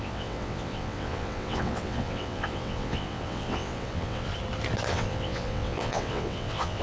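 Footsteps crunching through dry leaf litter and brush, with twigs snapping and branches brushing past. The sharpest cracks come a little past halfway, twice in quick succession. A faint, high, repeated pulsing runs underneath.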